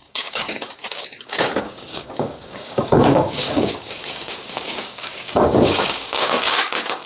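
Plastic bubble wrap and packaging crinkling and rustling as a toy pistol is unwrapped by hand, irregular throughout, with two fuller, louder bursts of handling noise about three and five and a half seconds in.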